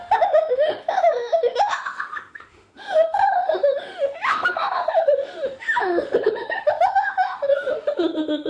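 A young child laughing hard while being tickled with a feather, in two fits with a short break about two seconds in.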